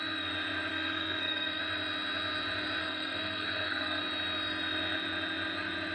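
Electric motors and propellers of a multirotor drone whining at a nearly constant pitch, heard close up from a camera mounted on the craft as it hovers low.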